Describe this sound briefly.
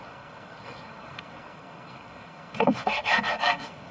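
A sharp knock on a wooden cutting board.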